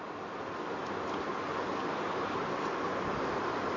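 A steady rushing noise that swells up over the first second and then holds.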